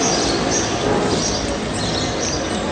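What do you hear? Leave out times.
Outdoor street ambience: small birds chirping in short repeated notes.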